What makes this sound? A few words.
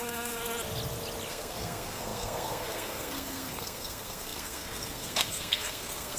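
insect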